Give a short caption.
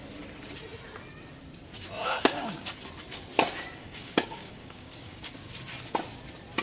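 Tennis ball hit back and forth with rackets in a rally: several sharp pops at uneven spacing.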